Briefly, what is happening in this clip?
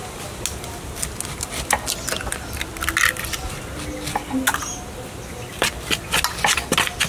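Metal spoon clinking and scraping against a stainless steel mixing bowl while flour is stirred with an egg, giving scattered sharp clicks and taps.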